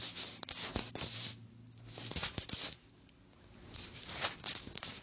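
Handling noise on a phone's microphone: irregular bursts of rubbing and scratching with scattered clicks, as fingers and the phone move against each other, over a low hum that stops about two seconds in.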